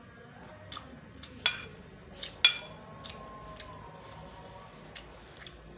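Metal spoon and fork clinking and scraping against a ceramic plate while eating, with two sharp clinks about a second apart near the middle and lighter taps around them.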